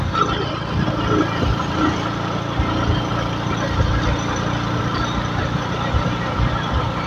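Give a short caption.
Steady vehicle running noise with indistinct voices in the background.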